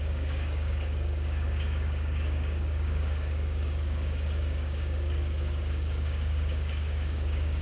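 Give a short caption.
A steady low mechanical hum that does not change, from a machine running nearby.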